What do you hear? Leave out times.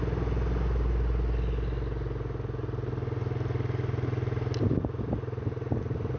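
Engine of a moving vehicle running steadily at an even road speed, with road noise.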